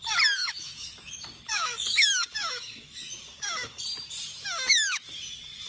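Young African grey parrot chicks calling: a string of high squeaky calls, each falling steeply in pitch, coming about once or twice a second.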